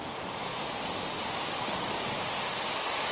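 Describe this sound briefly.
Pacific Ocean surf washing up a sandy beach at the water's edge: a steady rush of breaking waves and foam.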